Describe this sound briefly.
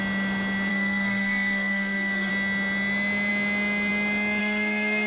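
Electric motor and pusher propeller of a Stryker RC flying wing, heard up close from an onboard camera.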